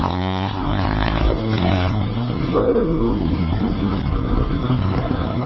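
Motorcycle engine running under riding wind noise, with a quick throttle blip about two and a half seconds in whose pitch shoots up and then falls back over a second or so.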